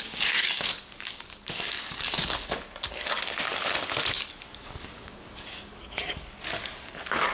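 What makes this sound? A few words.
parchment paper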